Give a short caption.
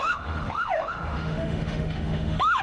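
A military six-wheel cargo truck's engine running with a steady low drone as it rolls slowly past.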